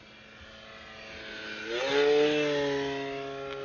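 E-flite Commander RC plane's electric motor and propeller passing close, sounding really rough. About two seconds in, its whine rises quickly in pitch and level, then holds its pitch and slowly fades.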